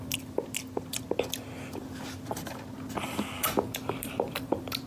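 A child biting and chewing a hard-candy lollipop right at the microphone: irregular sharp crunches and mouth clicks, a few a second, the loudest about three and a half seconds in. A faint steady hum runs underneath.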